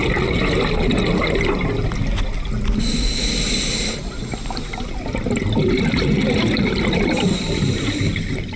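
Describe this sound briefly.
Scuba diver breathing underwater through a regulator.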